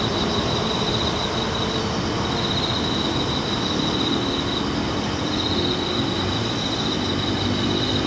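Night insects, crickets by their sound, trilling in a high, steady buzz that comes and goes in stretches of a second or two. Under it is a low, steady rumble from the 485-series express train pulling away.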